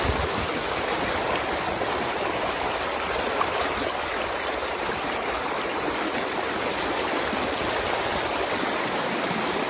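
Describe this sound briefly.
Water rushing steadily through a breach cut in a beaver dam, as the flooded pond drains through the gap.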